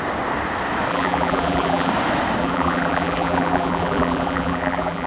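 Electric tramcar running slowly along the track, a steady noise of wheels on rail mixed with road traffic, swelling slightly midway.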